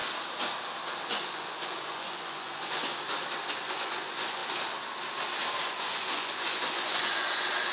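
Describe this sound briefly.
A plastic thermoforming machine running in production.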